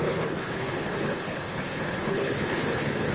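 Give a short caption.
Nissan Patrol off-roader's engine running and revving up and down under load as it works in deep forest mud.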